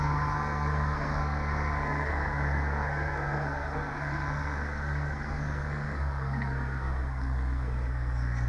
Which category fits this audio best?
Soundscapes > Nature